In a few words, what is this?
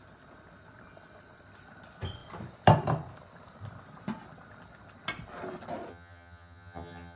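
cooking pot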